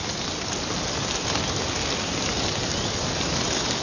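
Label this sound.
rustling leaves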